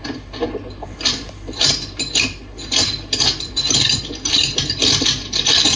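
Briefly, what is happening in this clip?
Footsteps of several men walking on a stone floor, with metallic clicking in each step.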